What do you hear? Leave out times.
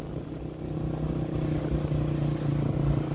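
Motorcycle engine running steadily as the bike is ridden.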